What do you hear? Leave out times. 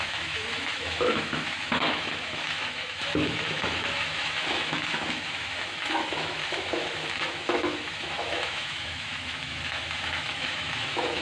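Mixed vegetables sizzling in hot mustard oil in an aluminium kadai, with occasional sharp clicks.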